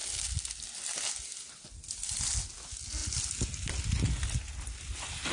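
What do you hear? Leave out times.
Dry grass and dead weed stalks crackling and tearing as they are pulled up and gathered by hand, in irregular rustling bursts.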